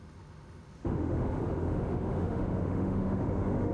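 Steady rumble of a car driving along a road, engine, tyre and wind noise together, cutting in suddenly about a second in after a quiet start.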